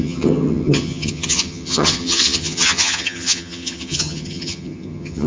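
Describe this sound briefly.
Crinkling and crackling of a small blind-bag packet being handled and cut open with scissors.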